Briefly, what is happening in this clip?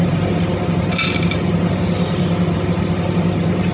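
A steady low hum.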